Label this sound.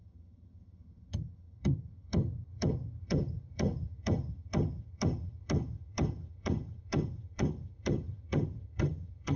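wood striking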